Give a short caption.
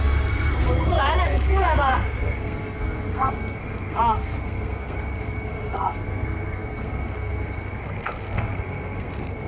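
A few scattered light metal clicks and knocks of a hex key and bolts as a brake disc and caliper bracket are fitted to an electric scooter's hub motor, over a steady low rumble and hum.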